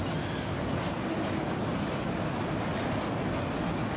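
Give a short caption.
Freight train cars rolling past on the rails.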